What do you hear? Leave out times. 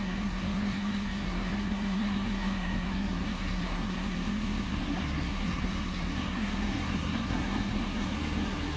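John Deere 4052R compact tractor's diesel engine running steadily under load, driving a front-mounted Pronovost PXPL-80 snowblower.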